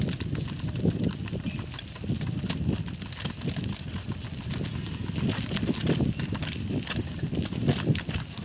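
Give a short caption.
Bicycle being ridden over a rough dirt and gravel road, with irregular rattles and clicks from the bike over the bumps and a steady low rumble of wind on the microphone.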